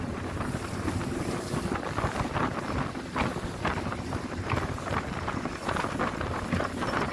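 A small open boat under way on choppy water: its motor running steadily under heavy wind buffeting on the microphone, with the hull slapping through waves and spray splashing every half second or so.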